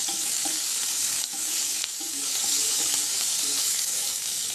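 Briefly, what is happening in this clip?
Hot oil sizzling in a stainless steel frying pan as a tadka fries.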